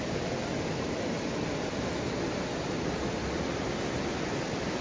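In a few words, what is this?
water flowing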